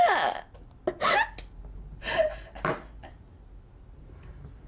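A girl laughing in short breathy gasps and squeals, then a single sharp tap about two and a half seconds in, followed by quiet.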